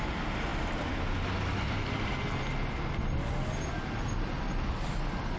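Steady outdoor rumbling noise with no blast or bang, and a faint rising whine about halfway through.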